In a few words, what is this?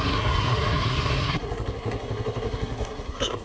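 motorcycle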